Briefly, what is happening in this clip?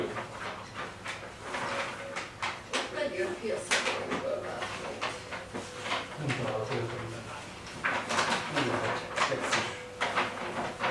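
Indistinct, unintelligible voices from out of view, with scattered short clicks and knocks.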